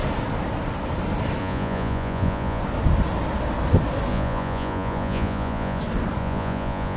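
Busy city road traffic: a steady rumble of passing cars and a bus with a few louder swells, cutting off abruptly near the end.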